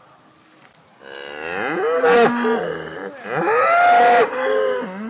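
Cow mooing twice: two long moos, the first starting about a second in and the second following straight after it.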